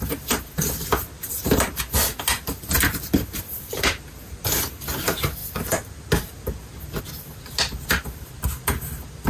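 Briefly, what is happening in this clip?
Cardboard jigsaw puzzle pieces being handled.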